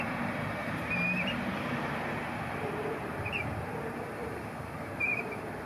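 Eurasian oystercatchers giving a few short, soft piping calls, single brief notes spread every second or two, over a steady background hiss.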